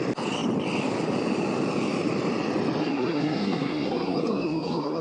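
Hand-held gas roofing torch burning steadily, an even rush of flame, heating old tar and silicone on a metal roof seam to soften it for scraping.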